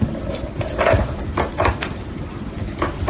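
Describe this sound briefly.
Kittens pawing at a plastic three-tier ball-track cat toy: faint, irregular clicks and taps.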